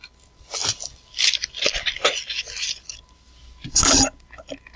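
Rummaging and paper rustling as a printed periodic table sheet is picked up and handled, with irregular crackles and a louder crackle about four seconds in as the sheet is lifted up.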